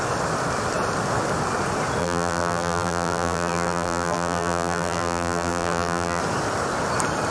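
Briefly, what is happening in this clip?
Steady rain falling, heard as an even hiss.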